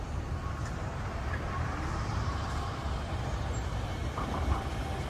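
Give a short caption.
Disney Resort Line monorail train running along its elevated track overhead.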